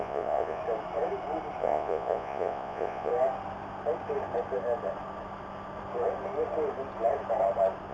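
Indistinct voices of people talking, over the steady low hum of a DT3-E U-Bahn train running along the line.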